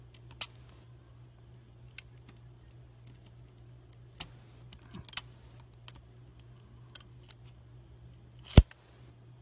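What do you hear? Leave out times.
Sharp, irregular snaps and crackles of small electric arcs as a homemade pencil-lead cutter touches aluminium foil.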